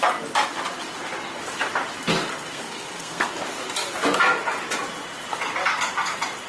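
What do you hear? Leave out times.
Utensils clinking and tapping against stainless steel topping trays and ceramic ramen bowls while toppings are set out, scattered irregular clicks over a steady background sizzle.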